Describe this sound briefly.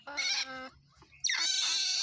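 Otters calling over and over with high-pitched squeals. It opens with one long steady whistle.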